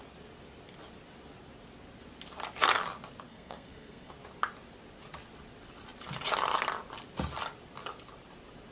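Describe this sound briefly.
A kitten playing with a plastic ball-track cat toy: scattered light clicks and short rustling clatters.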